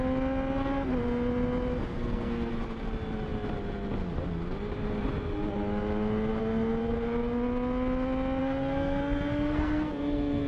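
Motorcycle engine pulling in third gear: its pitch climbs, eases off around the middle as the throttle is rolled back, climbs steadily again, then drops near the end as the throttle closes. A steady rush of wind noise runs underneath.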